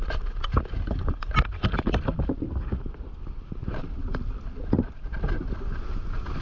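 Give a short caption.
Wind buffeting the microphone over water rushing and splashing close by, full of sharp crackles and a heavy low rumble.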